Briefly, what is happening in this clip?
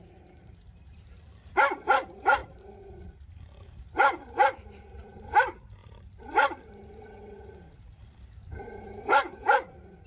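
A dog barking.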